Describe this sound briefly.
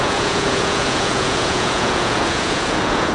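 Banana Hobby P-38 radio-control model's electric motors and propellers running in flight, heard from an onboard camera over steady wind rush.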